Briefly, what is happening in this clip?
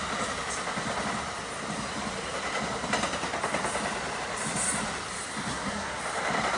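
New Jersey Transit train of bilevel coaches passing close at speed without stopping.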